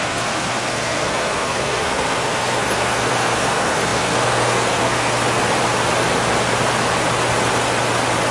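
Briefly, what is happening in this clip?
Liquid nitrogen boiling off in a tray around a photomultiplier array mock-up as it is cold-soaked.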